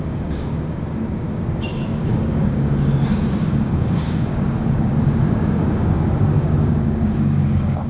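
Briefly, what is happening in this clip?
Steady low rumble of a heavy vehicle's engine running in street traffic, with a few short hisses of air.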